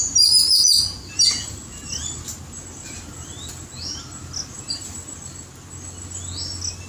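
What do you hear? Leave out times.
Babblers chattering.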